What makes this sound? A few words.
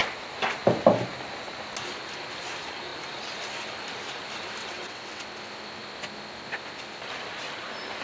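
handling knocks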